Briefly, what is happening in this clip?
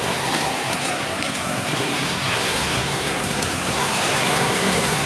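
Steady rain falling, with many small drops ticking sharply close by.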